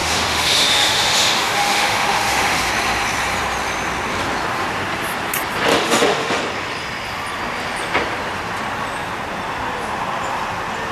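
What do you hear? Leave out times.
Tow trucks driving past one after another, a steady heavy-vehicle engine and traffic rumble.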